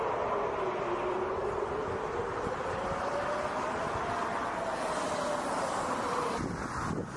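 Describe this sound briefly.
Air-raid warning siren wailing, its pitch falling slowly, rising again.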